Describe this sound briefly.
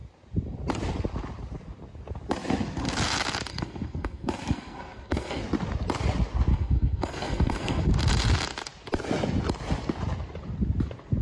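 Fireworks display: a rapid string of shots launching and bursting overhead.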